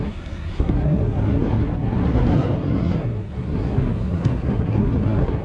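Wind buffeting the camera microphone: a loud, gusty rumble that rises and falls unevenly.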